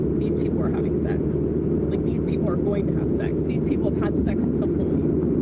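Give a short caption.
Steady road and engine rumble heard from inside a moving car's cabin, with brief indistinct voice sounds and small clicks now and then over it.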